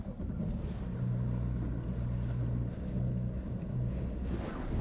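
Bass boat's outboard motor running underway with a steady low hum that drops out briefly twice, under heavy wind buffeting on the microphone and water rushing past the hull.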